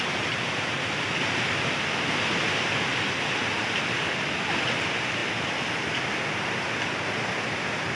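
Mountain river rushing steadily, a constant even wash of water noise.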